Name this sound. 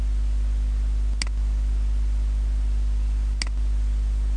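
computer mouse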